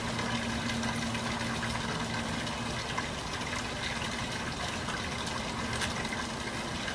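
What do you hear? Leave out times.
Steady rushing background noise with a low steady hum under it and a few faint clicks.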